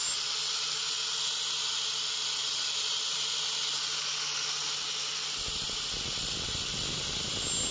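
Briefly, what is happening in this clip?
Electric angle grinder fitted with a sanding/buffing disc running at speed, a steady loud noise with a high whine, used to buff the small engine's piston smooth.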